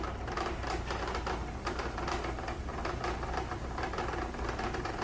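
Pot of boiling water on an electric hot plate rattling with a fast, irregular clicking as it boils hard, over a low steady hum; the burner is set too high.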